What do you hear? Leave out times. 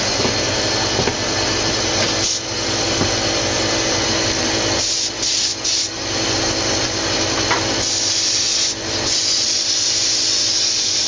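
Air-fed mini touch-up spray gun hissing as it sprays white paint onto a turning steel wheel, over a steady machine hum.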